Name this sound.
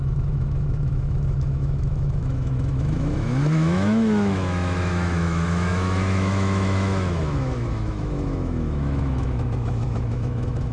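snowmobile engine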